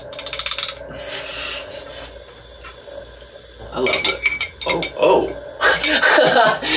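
Small hard objects handled, rubbed and clinked close to a sensitive microphone, making rasping scrapes and clinks recorded as sound samples; the clatter gets louder about halfway through, with voices near the end.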